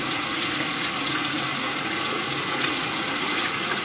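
Bathroom faucet running steadily into the sink.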